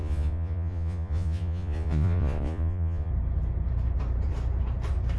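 Hand work on the engine: a few faint light clicks and one sharp knock about two seconds in, as the fuel injector clamp and its 11 mm bolt are handled, over a steady low hum.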